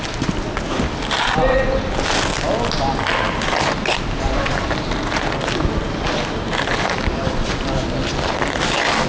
Sound effects > Human sounds and actions
20250326 JardiCanFabra Nature Birds Humans Steps
Urban Ambience Recording in collab with Martí i Pous High School, Barcelona, March 2025, in the context of a sound safari to obtain sound objects for a sound narrative workshop. Using a Zoom H-1 Recorder.
Nature, Humans, Birds, Steps